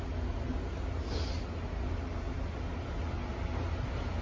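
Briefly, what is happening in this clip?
Electric commuter train running, heard from inside the driver's cab as it pulls along and past a station platform.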